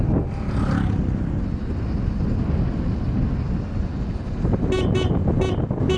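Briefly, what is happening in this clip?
Wind rushing over the microphone and a Bajaj Pulsar 200 NS motorcycle running on a downhill ride.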